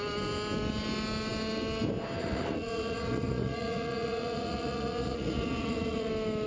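Two-stroke racing kart engine running at high revs on the throttle. Its pitch climbs over the first couple of seconds, holds near the top with a brief rush of noise about two seconds in, then eases down near the end as the revs drop for the bend.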